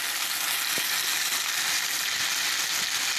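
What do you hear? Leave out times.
Beef steak searing in a cast-iron skillet: a steady, dense sizzle of fat and juices frying.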